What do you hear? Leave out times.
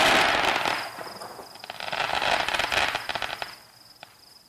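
Fireworks exploding in three loud clusters of bangs with crackling tails.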